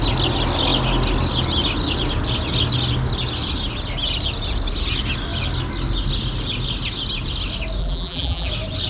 Berlin, Kastanienallee, bird wall - berlin, kastanienallee 86, bird wall
On the street at the entrance of an occupied house. The sound of birds that are nested at the green fassade of the building.
In the background the street traffic noise.
soundmap d - social ambiences and topographic field recordings